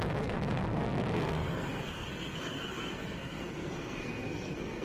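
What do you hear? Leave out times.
Jet engines of F/A-18 Hornet-family fighters running.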